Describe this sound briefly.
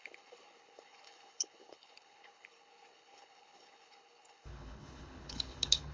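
Frozen blueberries handled in a small ceramic bowl and eaten: light clicks and taps of berries and fingers on the dish.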